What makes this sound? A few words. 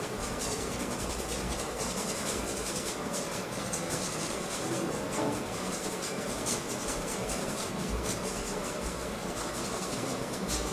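paintbrush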